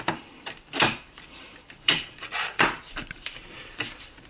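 3D-printed plastic rack pieces knocking and clicking as they are pressed together and handled on a cutting mat: four sharp knocks about a second apart, with lighter clicks between them.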